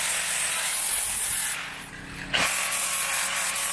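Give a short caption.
Angle grinder grinding down a fresh weld on a steel implement frame.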